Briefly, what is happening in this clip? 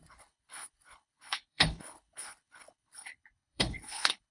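Large homemade rubber brayer rolled back and forth over an ink slab, rolling out ink.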